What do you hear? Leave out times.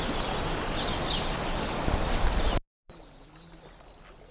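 Fast-flowing river water rushing steadily.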